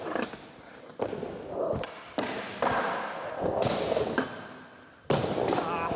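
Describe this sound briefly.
Skateboard riding on wooden ramps.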